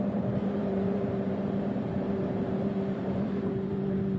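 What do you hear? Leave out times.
Honda CB400SF inline-four engine with a Yoshimura slip-on exhaust running at steady revs while cruising through a road tunnel. The exhaust note holds one even pitch and eases off slightly in loudness.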